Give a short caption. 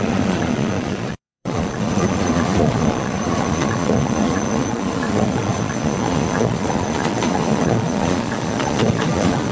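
Scania K410 double-decker coach on the move, heard from inside the cabin: steady engine and road noise with constant small rattles and a thin high whine.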